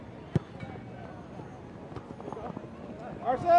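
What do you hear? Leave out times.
Players and spectators shouting across a soccer field.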